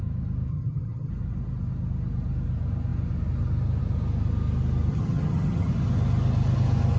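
Diesel locomotive engine running with a steady low hum, growing gradually louder as it approaches.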